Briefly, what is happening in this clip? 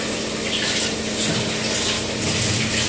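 Stainless-steel kitchen utensils clinking and knocking.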